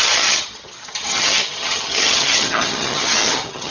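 A person straining on an adjustable wrench to bend a freshly welded steel joint: short rasping noises about once a second, with no clang or snap, because the weld holds.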